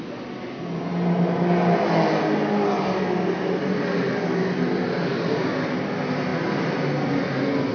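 Vehicle engine running with a steady hum that swells as it picks up speed about half a second in.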